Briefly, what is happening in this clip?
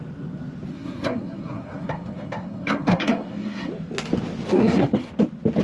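Knocking, rustling and scraping of gear and clothing being handled inside a fabric ice-fishing tent, over a steady low rumble.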